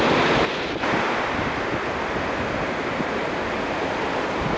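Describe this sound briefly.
Ocean surf breaking and washing up a sandy beach, a steady rush of waves with wind buffeting the microphone.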